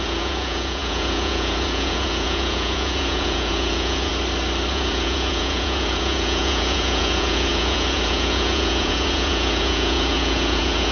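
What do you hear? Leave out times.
Pressure washer engine running steadily, with the hiss of water spraying from a rotary surface cleaner onto roof slates.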